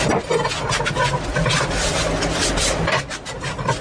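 A rag scrubbing over a wet steel cleaver blade on a wooden tabletop in quick rubbing strokes, wiping off loosened rust residue after a rust-removal bath. Two sharper knocks stand out, about a third of a second in and again near three seconds.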